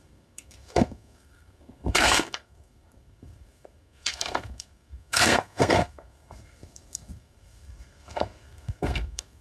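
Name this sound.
shovel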